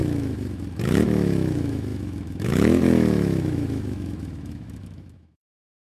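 Motorcycle engine being revved: the revs sink away, climb sharply again about a second in and again about three seconds in, each time winding down slowly. Near the end the sound cuts off suddenly.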